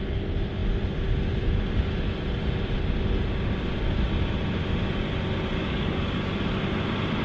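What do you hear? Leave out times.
John Deere 6215R tractor's six-cylinder diesel engine working steadily under heavy load while pulling a mounted reversible plough through the soil.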